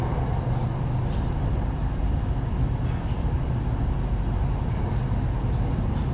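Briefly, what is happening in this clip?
SRT Red Line electric commuter train (Hitachi AT100) running along the track, heard from on board: a steady low rumble of wheels and car body.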